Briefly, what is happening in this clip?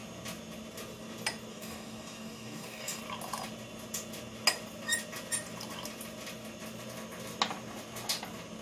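Glass tumblers clinking and knocking lightly on a stone countertop while tea is poured from one glass into another, a few scattered clinks over a steady low hum.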